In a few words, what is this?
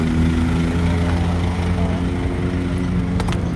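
vehicle engine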